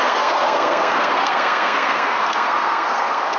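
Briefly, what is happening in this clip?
Boeing 737 airliner's twin jet engines at take-off thrust as it lifts off and climbs out overhead.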